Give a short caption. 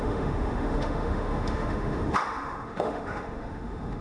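A steady low rumble and hum with a few faint clicks.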